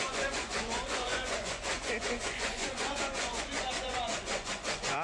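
Motorised chaff cutter chopping green fodder as it is fed in: a fast, even chopping rattle, several cuts a second, over a steady low hum. A man's voice rises briefly near the end.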